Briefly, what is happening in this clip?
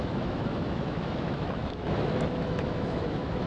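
Steady rushing noise of rough, churning water with wind, with a faint thin tone in the background.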